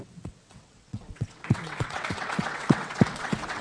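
Audience applauding: a few scattered claps at first, thickening into steady clapping about one and a half seconds in.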